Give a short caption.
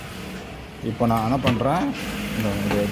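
A man speaking in short phrases.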